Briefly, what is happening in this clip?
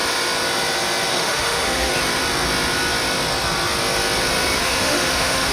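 Copenhagen Metro driverless train approaching on the surface track: steady electric whine of several tones over the hiss and rumble of wheels on rail.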